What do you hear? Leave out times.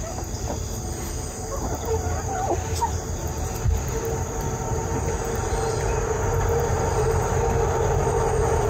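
Hens clucking and calling softly as they forage.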